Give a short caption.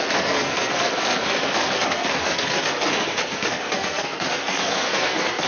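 Sustained automatic rifle fire, many shots in quick overlapping succession.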